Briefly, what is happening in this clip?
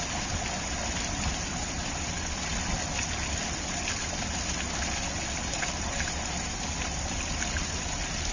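Spring water pouring from a spout in a stone wall and splashing onto a heap of rocks, running off along a stone channel: a steady splashing trickle, with a low rumble underneath.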